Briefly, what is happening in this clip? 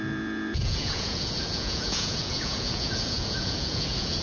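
Rainforest ambience from Costa Rica.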